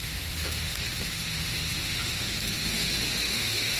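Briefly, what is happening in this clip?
Wind rumbling on the phone's microphone, with a steady hiss over it.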